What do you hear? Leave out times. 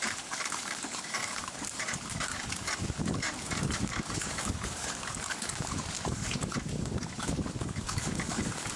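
Shetland ponies' hooves clip-clopping at a walk.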